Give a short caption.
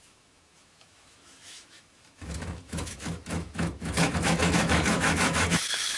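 Handsaw cutting a slot into a round wooden block held in a bench vise.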